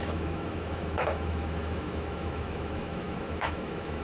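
Two short, sharp clicks as meerschaum pipes and a pipe case are handled, a softer one about a second in and a louder one near the end, over a low steady hum.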